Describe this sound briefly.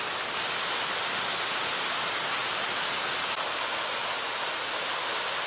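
A 3 m waterfall pouring steadily, a constant rush of falling water.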